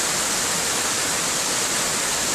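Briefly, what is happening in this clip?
Steady rush of falling water from a waterfall in a rocky gorge, an even hiss with no separate splashes.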